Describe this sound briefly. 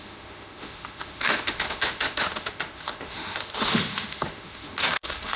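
Clear plastic wrapping being peeled off a canvas board by gloved hands: crinkling, crackling rustles throughout.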